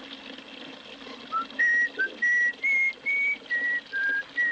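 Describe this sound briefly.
Liquid running steadily from taps.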